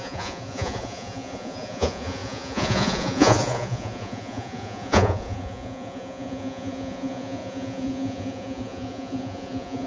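Lockheed F-104S main landing gear extending on hydraulic power in uneven steps, with rushing hydraulic noise and clunks, then a sharp clunk about five seconds in as the gear reaches the end of its travel; a steady hum runs underneath. The uneven movement comes from reduced hydraulic flow from a ground hydraulic mule.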